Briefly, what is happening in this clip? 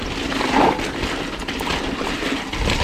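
Full-suspension mountain bike descending rough dirt singletrack: tyres crunching over dirt and rocks and the bike rattling over bumps in many short jolts, with wind rushing steadily on the microphone.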